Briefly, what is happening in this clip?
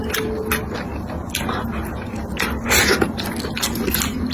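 Close-up wet mouth sounds of eating wide, flat cold noodles (liangpi) in chili oil.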